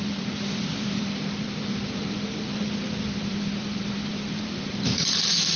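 A steady low machine hum, then about five seconds in the automated welding torch strikes an arc and crackles loudly for about a second as it lays a short weld on the steel stand frame.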